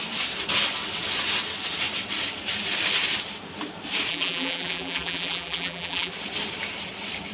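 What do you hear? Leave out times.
Raw mutton pieces being handled and put into a non-stick kadhai.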